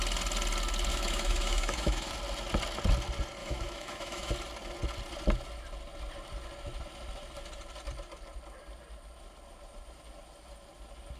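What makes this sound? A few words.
mini bike engine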